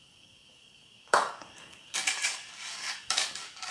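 Leather wallet being handled: a sharp click about a second in, as its strap's snap fastener is pressed, then rustling of leather and light clinks of its metal zipper pulls, with another click near the end.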